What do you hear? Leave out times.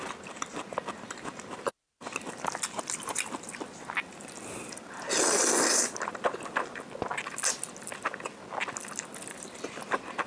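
Close-up eating sounds of a person chewing spicy instant noodles and canned yellow peach, with soft wet clicks of chewing throughout.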